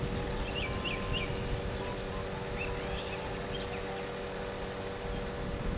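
Truck-mounted aerial work platform running, a steady mechanical hum over a low rumble, as the boom holds and shifts the basket. Small birds chirp briefly several times over it.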